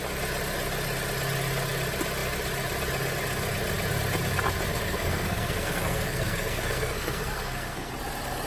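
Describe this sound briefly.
Peugeot 306's 1.8-litre XU7JP four-cylinder petrol engine idling steadily, driving its belt-driven hydraulic power-steering pump, while the steering is turned back and forth to test the freshly rebuilt rack after refilling with ATF.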